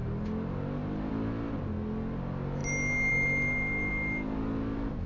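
Mercedes-AMG G63's twin-turbo V8 accelerating at full throttle, heard from inside the cabin: the pitch climbs and drops back sharply at each upshift, about a third of half a second in and again about one and a half seconds in, then falls once more near the end. A steady high beep sounds for about a second and a half midway.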